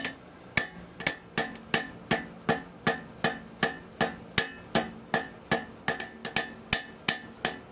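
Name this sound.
hammer on anvil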